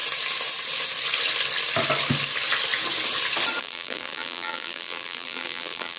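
Onions sizzling as they fry in hot oil in an aluminium pressure cooker, stirred with a ladle that knocks and scrapes against the pot a few times.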